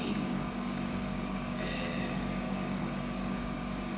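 A steady low hum of room noise, with faint voice sounds now and then.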